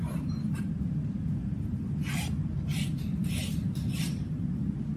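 Farrier's rasp scraping across a horse's hoof wall in short strokes, several in quick succession in the second half, as the wall's outer contour is dressed to an even thickness. A steady low rumble runs underneath.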